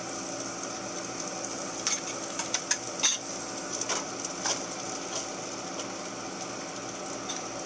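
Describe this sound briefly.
Galley cooking: onions frying in a pan over a steady hum.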